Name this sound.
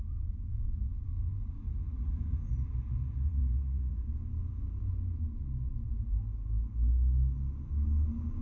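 rumble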